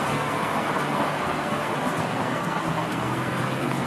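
City road traffic: cars driving past, a steady rushing road noise.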